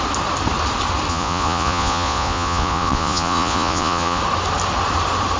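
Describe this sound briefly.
Steady rain falling on wet concrete pavement.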